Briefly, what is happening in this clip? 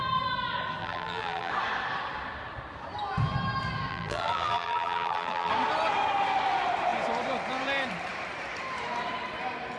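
Volleyball being played in a sports hall: the ball struck and bouncing on the court and players calling out to one another, all with the hall's echo.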